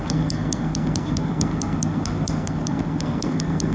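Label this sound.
powder shaker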